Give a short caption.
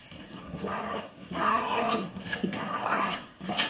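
Dog growling in play while chasing and pushing an inflatable exercise ball, mixed with short knocks and scrabbling. The sound comes in two loud bouts.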